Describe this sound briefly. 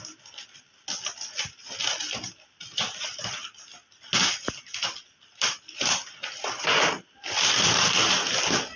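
A parcel's wrapping being crinkled and torn open by hand.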